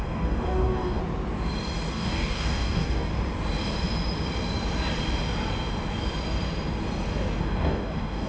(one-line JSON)
{"title": "neoscenes: corner of George Street", "date": "2009-11-10 14:13:00", "latitude": "-33.86", "longitude": "151.21", "altitude": "40", "timezone": "Australia/NSW"}